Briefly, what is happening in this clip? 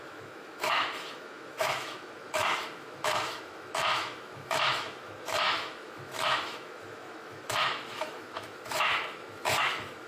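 Chef's knife slicing through an onion onto a plastic cutting board.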